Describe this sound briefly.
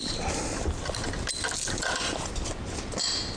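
Irregular clicks, clinks and light rattles of hard objects being handled and moved about, with no engine running.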